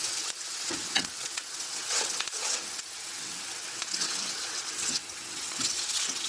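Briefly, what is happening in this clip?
Raw potato slices sizzling and crackling in hot oil in a non-stick frying pan, with a few short knocks as more slices are laid into the pan.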